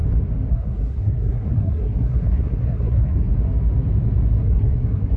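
Road and engine noise inside a moving car's cabin: a steady low rumble of tyres and engine at cruising speed.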